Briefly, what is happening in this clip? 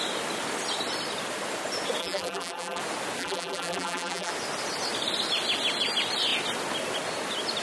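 Mountain stream rushing steadily over rocks in a small cascade.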